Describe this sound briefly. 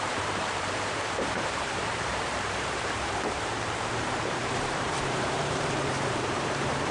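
Creek water rushing steadily over rocks.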